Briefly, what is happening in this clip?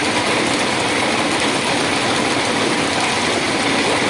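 Heavy rain falling steadily onto floodwater, the drops hitting the water surface in a dense, even patter.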